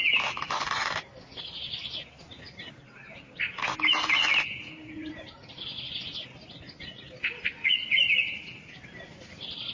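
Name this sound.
toy tractor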